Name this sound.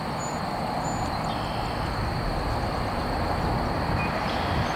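jet airliner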